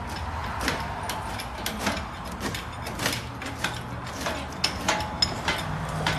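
Irregular light clicks and knocks, a few every second, over a steady low hum.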